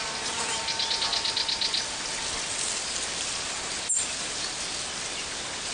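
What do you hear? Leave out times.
Outdoor bird ambience.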